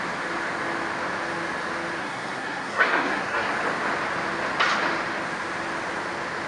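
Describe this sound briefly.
Old FMC Link-Belt crawler crane's straight-piped diesel engine running steadily, with four short, sharper noises over it.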